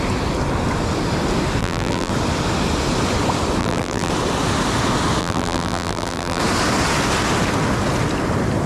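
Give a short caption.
Ocean surf breaking and washing up the beach in a steady rush that swells and eases, with wind on the microphone.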